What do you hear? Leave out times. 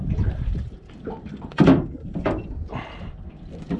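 Irregular knocks, thumps and clatter as a freshly landed mack tuna is handled in a landing net on a boat deck.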